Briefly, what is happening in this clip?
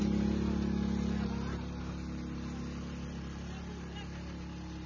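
Komatsu micro excavator's engine running steadily while the machine travels on its rubber tracks.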